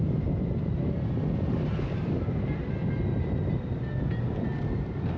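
Wind rush and steady running noise of a Honda Gold Wing motorcycle cruising on the road. An oncoming car swishes past about two seconds in.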